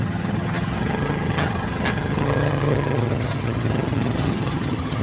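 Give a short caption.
Polaris side-by-side UTV engine running at low speed as the machine drives up onto a trailer.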